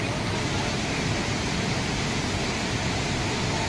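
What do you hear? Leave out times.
Steady rushing of white water as a wide river pours over a rocky cascade of rapids.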